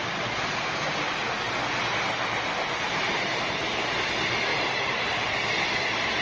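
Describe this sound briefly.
A CrossCountry Voyager diesel multiple unit runs through at speed, a loud steady rumble of engines and wheels clattering over the rail joints.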